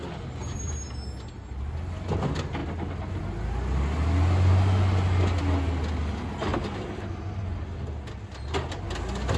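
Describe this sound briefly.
Automated side-loader garbage truck at work: its diesel engine revs up in repeated surges to drive the hydraulic lift arm, with a rising and falling whine, clanks as the carts are grabbed and dumped, and air brake hisses.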